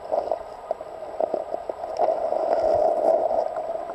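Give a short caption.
River water lapping.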